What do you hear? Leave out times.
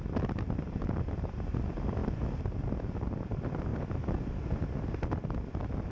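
Wind rushing over the microphone of a motorcycle moving at road speed, a steady low buffeting that covers the engine and tyre noise.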